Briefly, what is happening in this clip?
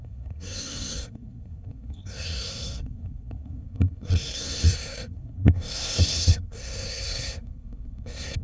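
Barn owl nestlings hissing.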